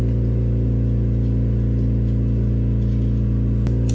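A steady, loud low mechanical hum, like an electric motor running, with one faint click near the end.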